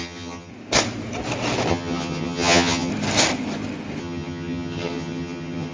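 Packing tissue paper rustling and foam clogs shifting against a cardboard shoebox as they are handled, in a few short bursts with a sharp click a little under a second in.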